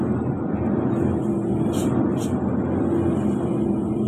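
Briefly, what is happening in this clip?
Heavy vehicle's engine running steadily under the road noise, heard from inside the cab on a long downhill.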